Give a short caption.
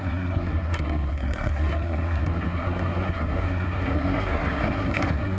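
Racing go-kart engine running hard on a dirt oval, recorded onboard, with its note rising and falling lap after lap through the turns.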